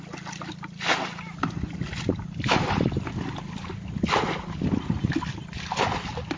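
Muddy water flung from a plastic bucket splashing out in four throws, about one every second and a half, as a ditch is bailed out by hand.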